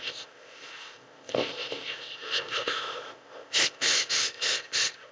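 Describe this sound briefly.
Sliced zucchini and yellow squash tipped into a bowl and tossed, the pieces rustling and knocking against the bowl in quick repeated shakes.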